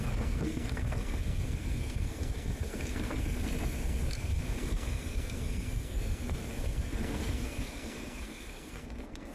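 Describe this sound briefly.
Wind rushing over the microphone while an Ibis Ripley 29er mountain bike rattles over rough trail, with scattered knocks from the bike.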